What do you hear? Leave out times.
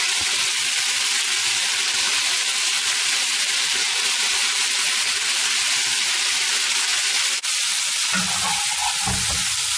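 Pork ribs frying in a pan with a steady sizzle.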